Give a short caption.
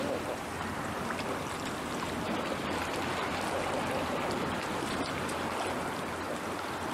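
Gentle Baltic Sea waves lapping against a pier's pilings: a steady soft wash with faint small splashes throughout.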